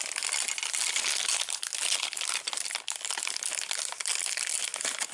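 Packaging crinkling and crackling continuously as it is handled, with many quick crackles close together while a toy is taken out of its wrapping.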